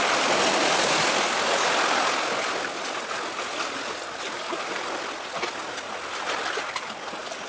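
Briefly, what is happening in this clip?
Surf washing ashore.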